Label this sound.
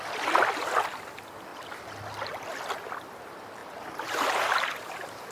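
snorkel breathing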